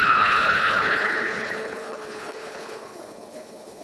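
A rushing, hiss-like swell of noise with a faint steady tone beneath it, loudest at first and fading away over about three seconds.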